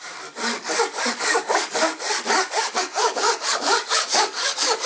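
Japanese hand saw cutting across plywood in rapid, even strokes, sawing a kerf down to a marked depth line.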